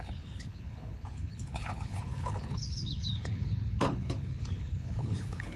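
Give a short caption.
Outdoor ambience with birds chirping now and then over a steady background hiss. The sound changes abruptly a few times.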